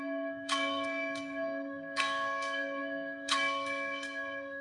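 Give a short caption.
Church bell tolling.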